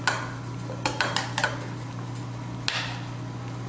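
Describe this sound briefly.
Metal ladle clinking and scraping against a ceramic bowl and plate as a beef short rib in sauce is served.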